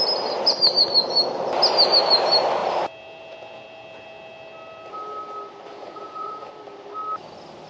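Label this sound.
bird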